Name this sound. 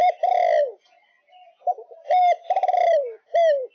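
spotted dove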